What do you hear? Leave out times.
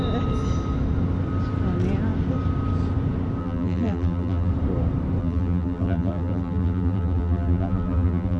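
Electric passenger train at a station platform.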